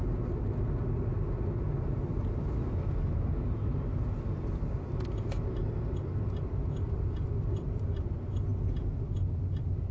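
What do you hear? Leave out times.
Inside the cabin of a Volkswagen Vento TSI in traffic.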